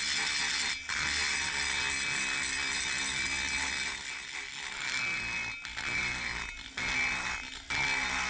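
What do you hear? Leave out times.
Flexible-shaft rotary grinder spinning a burr in the intake port of a Husqvarna 350 chainsaw cylinder, a steady high grinding rasp as it rough-cuts the lip at the port floor down. The rasp breaks off briefly several times.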